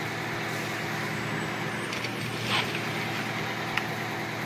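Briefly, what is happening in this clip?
Fire engine's engine idling steadily.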